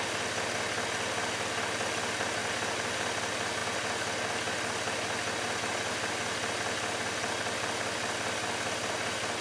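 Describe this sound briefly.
Washing machine spin basket spinning with a 1 kg unbalanced load and no balancer, the tub and cabinet shaking hard from the imbalance.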